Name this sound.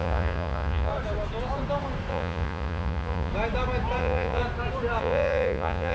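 traffic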